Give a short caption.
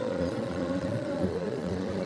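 Double-decker bus engine and road noise in a road tunnel, played back sped up, with pitched tones that slowly rise and fall.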